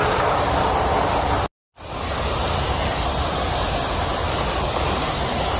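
A steady, loud rushing hiss with no distinct tones, broken by a short dropout about one and a half seconds in.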